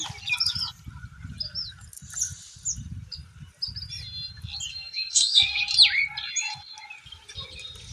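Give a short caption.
Birds chirping and calling with many short whistled notes that sweep up and down, over an on-and-off low rumble.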